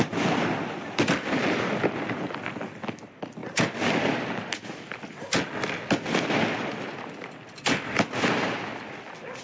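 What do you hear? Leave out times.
Aerial fireworks bursting overhead.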